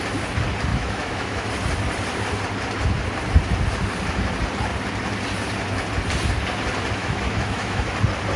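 Steady low rumble and hiss with soft rustling and bumps as a blanket is handled close to the microphone, one louder thump about three and a half seconds in.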